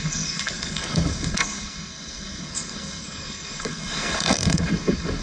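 Handling noises on a fishing kayak: a few sharp knocks and clicks, with a brief rushing sound about four and a half seconds in and a quick run of clicks near the end.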